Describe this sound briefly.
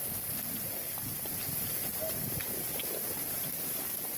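Torrential rain pelting a flooded street, with the hiss of drops on standing water and a steady patter of individual drops. Underneath runs a low rumble that rises and falls.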